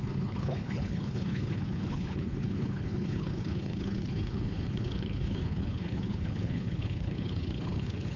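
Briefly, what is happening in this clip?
An engine running steadily at an even, low pitch.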